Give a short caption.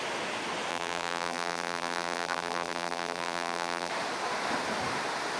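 Waterfall pouring over rock ledges into a pool: a steady, unbroken rush of falling water.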